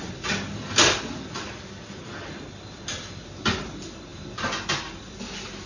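Metal baking tray and glass baking dishes clanking and scraping against the oven rack as they are slid out of the oven: a few sharp knocks, the loudest about half a second in and more around three and a half and four and a half seconds in.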